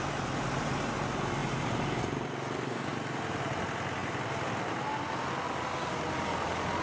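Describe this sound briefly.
Kubota rice combine harvester's diesel engine running steadily as the machine drives off.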